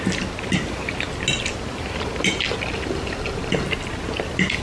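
Metal forks clinking and scraping on ceramic plates of pasta, a dozen or so light, scattered clicks, with faint wet chewing between them.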